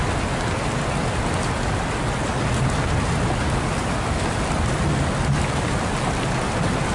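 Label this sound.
rain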